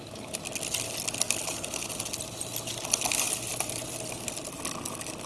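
Small magnetic stirrer motors running with a low, steady hum while magnesium salt crystals are poured from a bowl into the stirred water, making a rapid run of small ticks.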